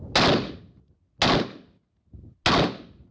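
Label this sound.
rifle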